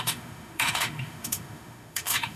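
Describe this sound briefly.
Computer keyboard keys being pressed: about a dozen separate keystrokes in short, irregular clusters, with pauses between them.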